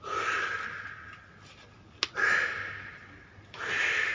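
A man breathing hard through push-up repetitions: three forceful exhales about a second and a half apart, each fading away, with a sharp click just before the second.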